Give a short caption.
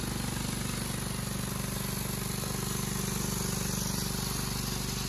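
Ammann AFW 150 G mini asphalt paver's engine running steadily.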